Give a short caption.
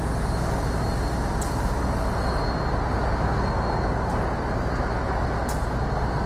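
Slow freight train passing, with the low rumble of diesel locomotive engines and the rolling of covered hopper cars.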